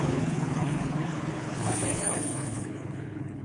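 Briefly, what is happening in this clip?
A motor vehicle engine running nearby.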